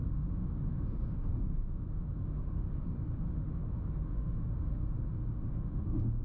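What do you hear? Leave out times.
Dacia Jogger TCe 110's 1.0-litre three-cylinder turbo petrol engine and tyres giving a steady low rumble while driving.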